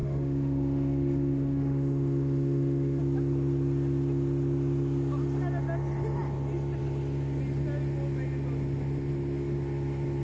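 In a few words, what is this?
boat engine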